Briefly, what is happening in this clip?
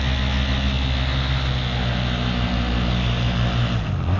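Paramotor engine running at a low idle.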